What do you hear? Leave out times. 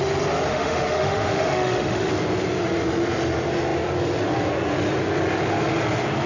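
A pack of non-wing sprint cars' V8 engines running at racing speed, their pitch weaving up and down as the drivers get off and back on the throttle through the turns.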